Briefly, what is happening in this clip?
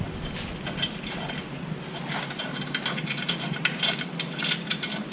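Small metal clicks and clinks as a clamp bracket and bolt are handled and fitted onto a motorcycle crash bar.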